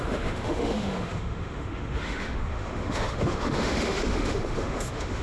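Water washing and rushing steadily, with wind buffeting the microphone.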